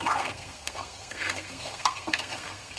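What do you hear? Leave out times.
A spatula stirring crab pieces and masala in a non-stick pan, with irregular scrapes and knocks against the pan over a soft steady sizzle of the curry frying.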